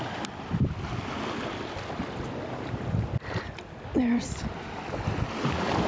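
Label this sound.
ocean waves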